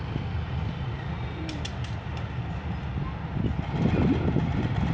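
Diesel locomotive engine running: a low, steady rumble, mixed with wind on the microphone that swells about four seconds in.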